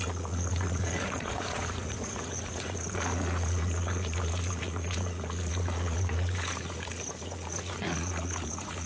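Metal ladle scooping and pouring simmering fish curry in a large cooking pot, with scattered clinks and splashes. A steady low hum and a high, steady whine run beneath it.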